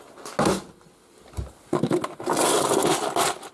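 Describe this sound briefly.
Loose plastic Lego bricks clattering as hands rummage through plastic storage boxes and drawers of parts, with many separate clicks of pieces being picked up and set down.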